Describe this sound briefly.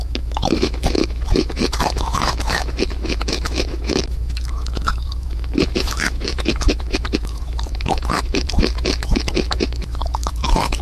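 Close-miked crunching and chewing of hard chalky chunks of eating clay and chalk, a dense run of sharp crunches and bites at the lips.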